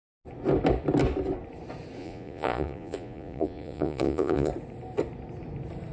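Metal clacks and knocks of an espresso machine's portafilter being handled and locked into the group head, in two clusters of sharp knocks about half a second in and again around three and a half to four and a half seconds in, with a single clack in between.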